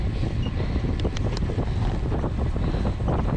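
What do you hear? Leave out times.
Steady, heavy wind rumble on a bicycle-mounted camera's microphone while riding at race speed.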